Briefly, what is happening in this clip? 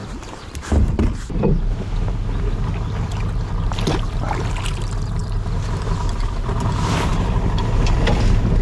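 A metal grapnel anchor hauled up out of the river on its rope and brought into the boat.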